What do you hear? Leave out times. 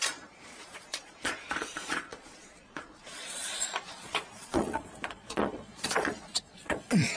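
Plumbing tools and drain parts being handled: irregular clicks, knocks and light clatter.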